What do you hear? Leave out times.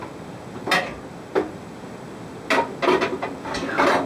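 Kitchenware clatter.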